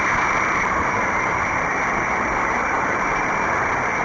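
Spitfire Mk.IX's Rolls-Royce Merlin V12 engine running steadily in flight with the rush of the slipstream, a loud even drone.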